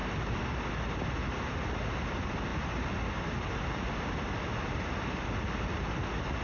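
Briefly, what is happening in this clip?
Steady rushing road and tyre noise inside a car's cabin while driving at highway speed.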